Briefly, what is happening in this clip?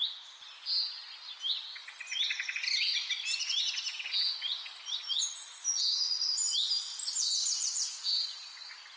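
Birds chirping in quick, high runs of notes.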